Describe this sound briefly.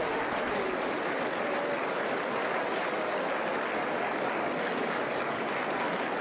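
A large audience applauding, with many hands clapping in a steady, continuous wash of applause.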